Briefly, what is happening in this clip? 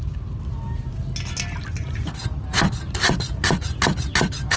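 Water dripping and sloshing as enoki mushrooms are rinsed and lifted out of a steel bowl of water.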